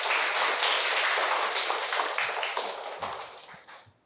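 A class of schoolchildren applauding, many hands clapping together. The clapping fades over the last second or so and stops just before the end.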